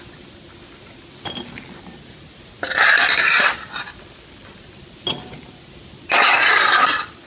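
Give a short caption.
A utensil scraping and clinking against ceramic bowls as cooked brown rice is dished into them.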